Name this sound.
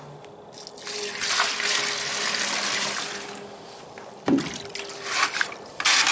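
pouring water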